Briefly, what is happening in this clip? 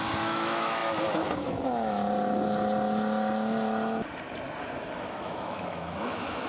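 BMW E36 3 Series rally car's engine run hard: held at high revs for stretches, with the pitch dropping and climbing again through gear changes and lifts. Several passes are cut together.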